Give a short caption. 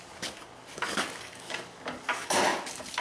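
Car jack and steel jack stand at work lifting the car: rapid, irregular metallic clicking and clatter.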